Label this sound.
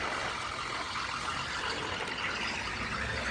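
truck engine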